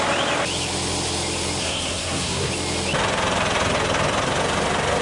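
Ford 6610 farm tractor's diesel engine running steadily, with a constant rumbling hum; the tone shifts abruptly twice, about a second in and about three seconds in.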